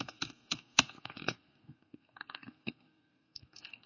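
Computer keyboard keys and mouse buttons clicking: a quick scatter of sharp taps in the first second and a half, the loudest about a second in, then a few fainter taps later.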